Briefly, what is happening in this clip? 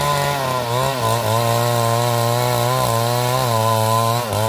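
Stihl MS 382 two-stroke chainsaw cutting through a tree trunk.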